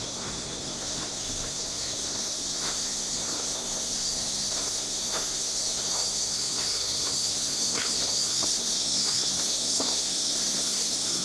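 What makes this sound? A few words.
cicada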